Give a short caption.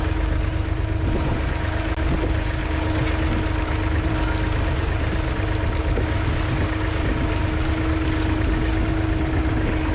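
The 2.7-litre three-cylinder diesel of a 1969 David Brown 780 Selectamatic tractor running steadily while pulling a Ransomes two-furrow mounted plough, a deep rumble with a steady hum over it.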